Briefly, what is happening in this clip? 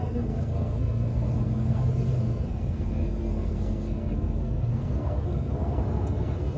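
Volvo B9TL bus's 9-litre straight-six diesel engine and Voith automatic gearbox heard from inside the lower deck, its drone rising and falling in pitch in several surges as the bus accelerates and changes gear.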